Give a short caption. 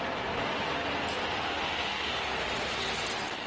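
Articulated city bus driving past, its engine and tyres making a steady, loud noise.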